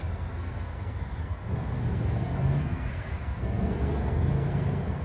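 Steady low rumble of road traffic, swelling twice, about one and a half and three and a half seconds in, as vehicles pass.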